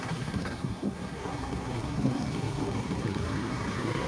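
Motorcycle engine running while riding on a rough road, with low rumble from wind on the microphone; a faint whine in the engine note comes up in the second half.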